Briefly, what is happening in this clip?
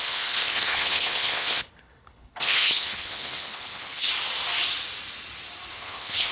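Airbrush spraying paint: a hiss of air and paint that swells and eases in short passes as the trigger is worked.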